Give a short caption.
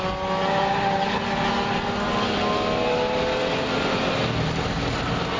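Lexus IS300 race car's inline-six engine heard from inside the cockpit at full throttle.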